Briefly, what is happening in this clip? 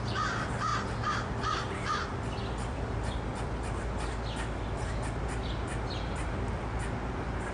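A corvid gives five harsh calls in quick succession. Scattered sharp clicks and knocks follow later, over a steady background hiss.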